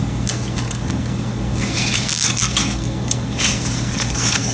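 Paper rustling and crackling as a page of a picture book is turned by hand, with a few sharp paper clicks, most of them around the middle and again near the end, over a steady low hum.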